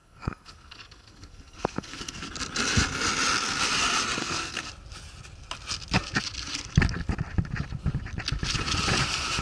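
Cardboard box flaps being pulled open and rubbing together: dry scraping and rustling, starting about one and a half seconds in, with scattered sharp clicks and knocks.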